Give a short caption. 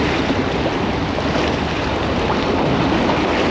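Steady wash of estuary waves at high tide against the bank, with wind.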